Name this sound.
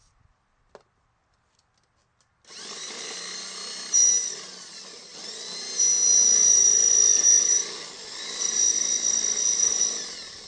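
drill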